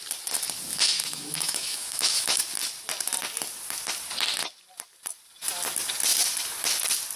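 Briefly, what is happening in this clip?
Crackling ground firework fountain: a dense, irregular stream of sharp pops and crackles as it throws sparks.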